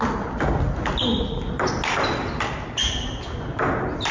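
Table tennis rally: the ball clicking back and forth between the rubber paddles and the table, about two hits a second, some table bounces leaving a short high ping.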